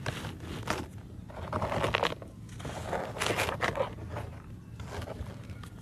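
Hands crumbling and rubbing dry, powdery dirt chunks: gritty crunching and scraping in several short bursts, with loose dirt trickling down.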